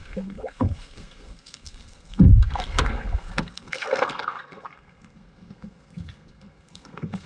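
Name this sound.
canoe paddle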